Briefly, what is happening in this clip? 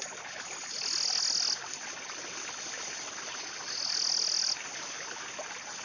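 Forest ambience: a steady high-pitched chorus of calling animals.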